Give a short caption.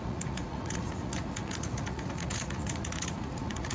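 A small screwdriver tightening a screw into a laptop's plastic bottom panel.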